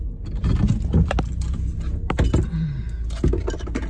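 Keys jingling with a string of sharp clicks and knocks from small things being handled inside a stopped car, over a low steady rumble.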